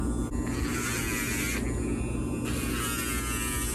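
Cordless LuckyTail dog nail grinder, cap off and on high speed, whirring against a dog's nail in two spells: a short one about a second in and a longer one from a little past the middle onward. A low steady hum runs underneath.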